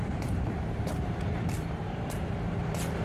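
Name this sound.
wind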